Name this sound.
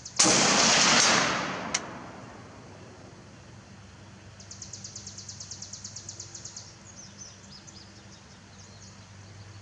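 rifle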